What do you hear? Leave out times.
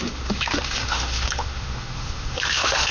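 Shallow water splashing and sloshing in short, scattered bursts.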